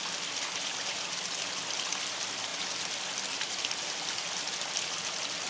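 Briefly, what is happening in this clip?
A thin stream of water trickling and splashing steadily down a mossy rock face, with a river flowing behind it.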